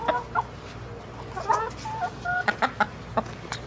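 Backyard chickens clucking in short calls, with a few sharp clicks in the second half.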